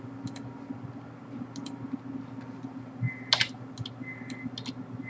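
Scattered clicks and taps of a computer keyboard and input device as ZBrush is worked, a small cluster of louder clicks about three and a half seconds in, over a steady low hum.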